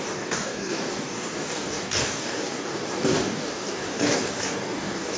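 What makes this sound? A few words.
cloth handling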